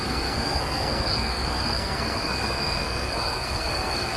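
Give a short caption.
Night-time insect ambience: crickets chirping steadily in a high band.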